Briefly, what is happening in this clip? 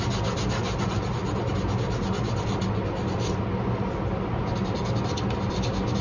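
Lead pencil rubbed rapidly back and forth under heavy pressure over the back of a sheet of printer paper laid on a lino block: a steady scratchy shading sound as the graphite sketch is transferred onto the block, with a couple of sharper ticks along the way.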